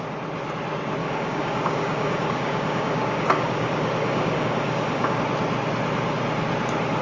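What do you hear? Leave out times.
Scattered small metallic clicks and taps of screws and a Torx wrench as the bar is screwed back onto a Braillo magnet rack.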